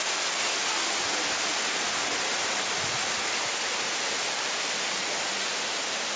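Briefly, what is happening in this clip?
A steady, even rushing hiss that slowly grows fainter.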